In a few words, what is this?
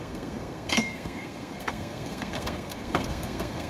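monkey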